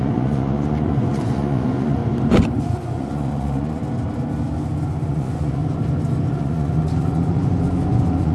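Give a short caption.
Caterpillar C9 diesel engine and ZF automatic transmission of a 2004 Neoplan AN459 articulated transit bus, heard from on board while it drives, the engine pitch rising and falling as the bus speeds up and slows.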